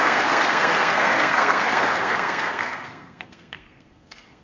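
Arena audience applauding, then dying away about three seconds in, leaving only a few faint isolated clicks.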